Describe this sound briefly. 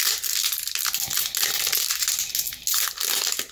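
Foil Pokémon booster pack wrapper crinkling in the hands as it is torn open, in irregular bursts of crackling.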